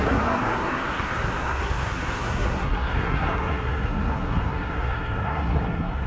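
Wind rushing and buffeting over the microphone of a camera moving along with a road bicycle at speed, a steady, loud rumble. The hiss on top thins out about two and a half seconds in.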